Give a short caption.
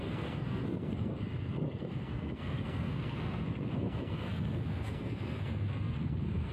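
Steady road traffic noise: vehicle engines running close by while following a coach bus.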